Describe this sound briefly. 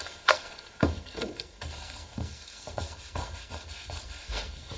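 Hands rubbing and pressing cardstock, smoothing a glued panel onto the side of a paper box, with scattered sharp taps and a few dull knocks as the box is lifted, turned and set down on the cutting mat.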